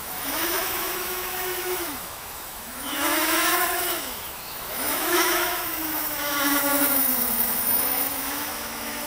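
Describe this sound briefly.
Morphite 180 mini quadcopter's motors and propellers whining in flight, the buzz rising and falling in pitch and loudness in about five swells as the throttle is worked through flips and rolls.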